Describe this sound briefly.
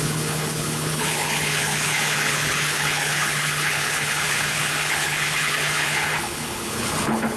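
Sawmill's large circular head saw and carriage running, with a steady machinery hum.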